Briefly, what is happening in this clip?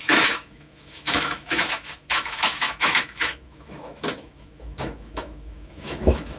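Metal tools clinking and knocking while someone rummages through tools for a particular one.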